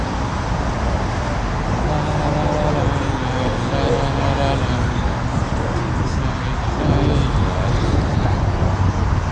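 Steady rumble of road traffic from the car lanes beside and below a pedestrian bridge walkway, with snatches of passers-by talking.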